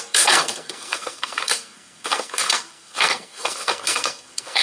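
Push-mower engine's recoil starter being tugged so the crankshaft turns over, giving a series of short rattling clatters about every half second to second.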